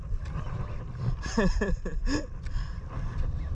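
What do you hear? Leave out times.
Steady low rumble of wind and sea around a small fishing boat.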